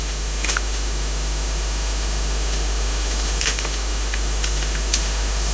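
Steady low hum with a few faint computer keyboard clicks.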